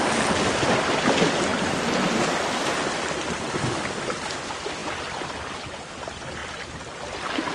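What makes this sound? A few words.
waves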